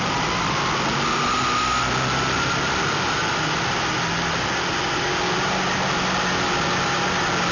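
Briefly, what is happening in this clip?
Race car engine at racing speed, heard from inside the cockpit: very loud and constant, its pitch rising and falling as the driver lifts and gets back on the throttle.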